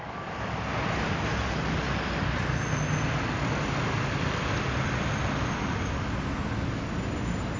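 Steady road traffic noise of cars passing on a city street.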